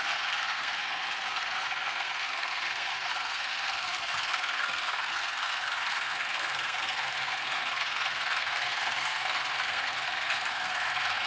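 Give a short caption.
Toy train locomotive running around its plastic track, its small motor and gears whirring and rattling steadily.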